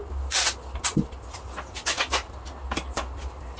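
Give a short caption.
Scattered clicks, taps and short rustles of hands working masking tape against a clear plastic hood deflector and the van's bonnet.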